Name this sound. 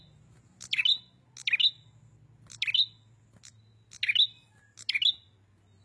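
songbird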